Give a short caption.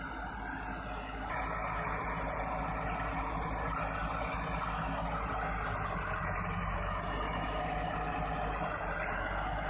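Massey Ferguson 385 tractor's four-cylinder diesel engine running steadily under load as its hydraulics tip the loaded trailer to dump soil.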